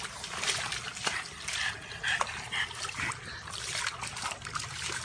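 Water sloshing and splashing in a plastic tub as a dog moves about in it, spilling over the rim onto concrete, with a few short dog whimpers in the middle.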